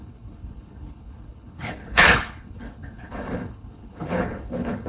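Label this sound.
chess piece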